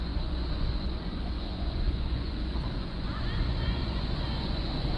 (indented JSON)
{
  "title": "坂里國民小學, Beigan Township - Small village",
  "date": "2014-10-13 15:26:00",
  "description": "next to the school, Traffic Sound, Small village",
  "latitude": "26.22",
  "longitude": "119.97",
  "altitude": "14",
  "timezone": "Asia/Taipei"
}